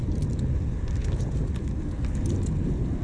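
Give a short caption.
Wind buffeting the microphone of a camera on a moving road bike, a steady low rumble mixed with tyre noise on asphalt and a few scattered small ticks.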